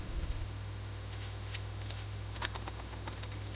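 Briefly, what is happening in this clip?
Small scattered clicks and taps of a plastic applicator against the metal rocker arms as grease is dabbed into a model V8 engine's valvetrain.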